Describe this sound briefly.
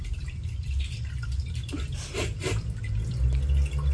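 Grooming brush drawn through a cat's fur: scattered short scratchy strokes and clicks over a low rumble.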